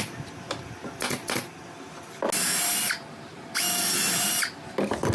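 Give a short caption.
Cordless drill running in two short bursts.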